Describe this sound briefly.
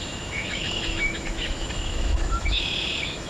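Marsh birds chirping and calling in short phrases over a steady high insect drone.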